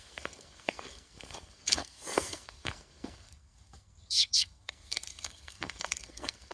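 Footsteps on brick paving as a person walks a small terrier on a leash, an uneven run of soft steps. About four seconds in come two short, high hissing sounds.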